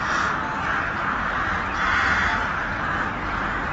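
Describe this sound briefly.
Crows cawing, short calls at irregular intervals, over a steady background hiss.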